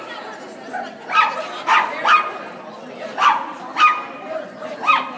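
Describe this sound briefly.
Dog barking in short, sharp barks that come in clusters.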